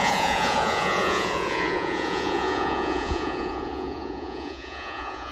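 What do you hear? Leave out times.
Kingtech K142 G4+ turbine of a model jet running at takeoff power as the jet rolls and climbs away.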